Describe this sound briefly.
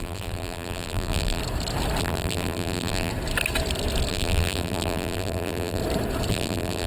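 Bike-share bicycle riding on city pavement: wind rumbling on the bike-mounted microphone and tyre and road noise, with scattered rattles and clicks from the bike.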